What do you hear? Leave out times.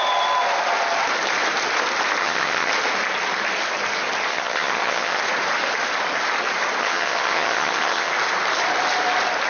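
Large audience applauding steadily.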